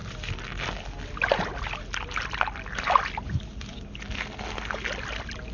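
Shallow muddy water sloshing and splashing irregularly as hands and legs move through it, with small drips and trickles.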